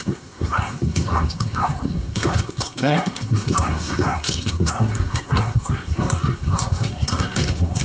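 A person chewing a mouthful of pizza close to the microphone: irregular mouth clicks and smacks.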